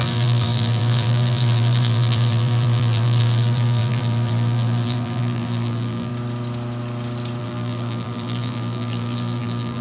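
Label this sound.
frying food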